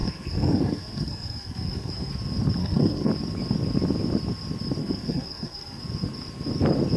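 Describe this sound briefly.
A steady, high-pitched insect trill runs throughout.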